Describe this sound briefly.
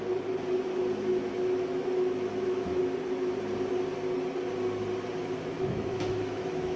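Steady drone of a ship's engine-room machinery.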